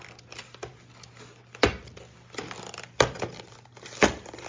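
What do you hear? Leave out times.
Wrappers and food containers crinkling and rustling as they are handled and cleared away.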